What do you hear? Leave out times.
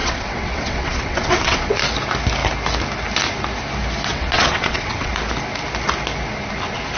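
Plastic photocard sleeves and binder pages crinkling as cards are handled and slid into pockets, with irregular sharp crackles and clicks.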